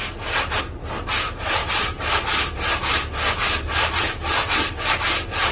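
Hand saw cutting across a wooden batten in quick, even back-and-forth strokes, about three a second.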